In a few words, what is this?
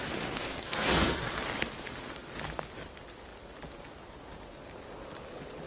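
clothing rustle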